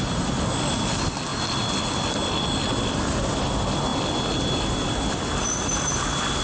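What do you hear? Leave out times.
Buses running and road traffic noise, broken by two abrupt cuts.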